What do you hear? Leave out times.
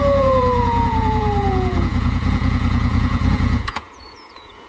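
Honda VFR800's V4 engine idling through a Delkevic aftermarket exhaust.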